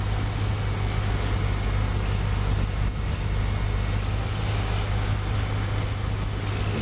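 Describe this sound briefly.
Engine of a truck-mounted tree spade running steadily with a low, even hum.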